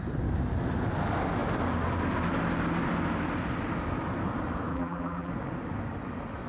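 A motor vehicle passing by: its engine and tyre noise swell to a peak about two seconds in, then slowly fade away.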